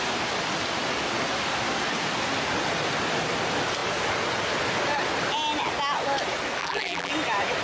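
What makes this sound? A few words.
river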